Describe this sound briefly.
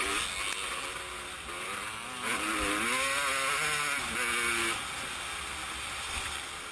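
Motocross bike's engine revving hard, its pitch climbing and dropping again and again with throttle and gear changes, heard close from the rider's helmet camera.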